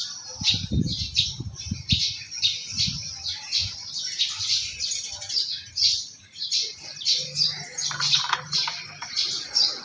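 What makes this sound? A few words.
birds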